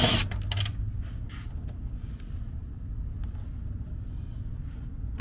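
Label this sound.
cordless driver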